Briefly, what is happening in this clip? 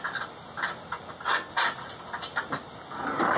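Metal clanks, knocks and scrapes from handling a steel sawmill carriage on its rail track. There are quick knocks throughout.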